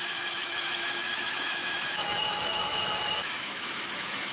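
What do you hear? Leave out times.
Lathe cutting tool turning a metal hub plate in a three-jaw chuck, giving a steady high-pitched squeal as it cuts.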